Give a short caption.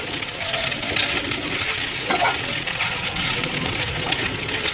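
Penne pasta and broccoli sizzling in oil in a non-stick frying pan while a spatula stirs and tosses them, with scraping and scattered light clicks of the spatula against the pan.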